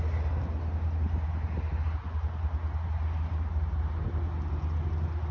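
The 2018 Chevy Tahoe LS's V8 engine idling, a steady low rumble heard from behind the vehicle.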